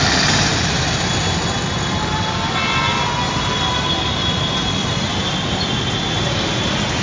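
Busy city street traffic: a steady wash of engine and road noise from motorbikes and auto-rickshaws.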